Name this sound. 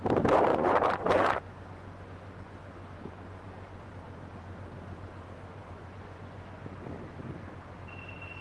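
wind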